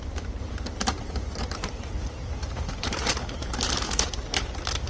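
Foil pouch crinkling and rustling with scattered clicks as powder is shaken out of it into a plastic sprayer tank, the busiest crinkling about two and a half to four and a half seconds in.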